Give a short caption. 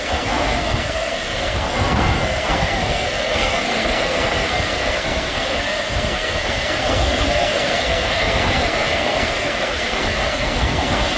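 Wind buffeting the microphone in uneven gusts over the wash of small waves on a stony sea shore.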